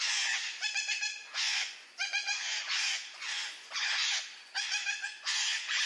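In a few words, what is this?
parrot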